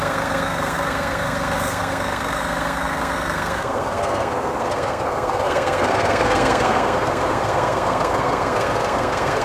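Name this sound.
diesel locomotive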